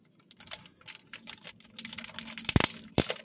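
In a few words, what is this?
bubble wrap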